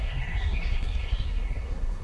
15:39 Berlin, Königsheide, Teich - pond ambience